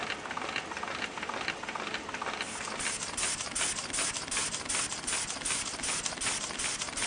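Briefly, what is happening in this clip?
Printing and paper-finishing machinery running, with a steady rhythmic mechanical clatter.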